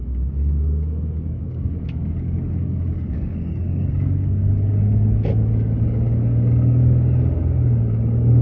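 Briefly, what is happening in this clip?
A car heard from inside the cabin.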